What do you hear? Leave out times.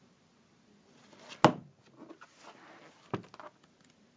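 Glossy programme booklets being handled and their pages turned: paper rustling and a few sharp clicks and snaps.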